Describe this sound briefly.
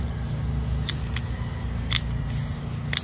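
Protective plastic film being peeled off a tinted acrylic window visor: scattered crackles and clicks.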